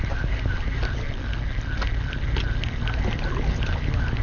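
Spinning reel being cranked to retrieve line with a small hooked fish on, ticking evenly about three times a second as the handle turns, over a low steady rumble.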